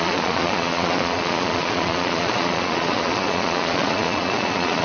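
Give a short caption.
Chicken processing line running: a steady, loud, even rushing noise of the machinery, with a faint high whine that comes and goes.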